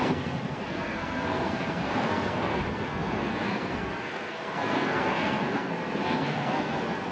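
Rajdhani Express's LHB passenger coaches rushing past at speed: a loud, steady roar of wheels on rail and rushing air. The last note of the electric locomotive's horn stops right at the start.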